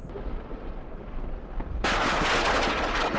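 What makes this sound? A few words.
gunfire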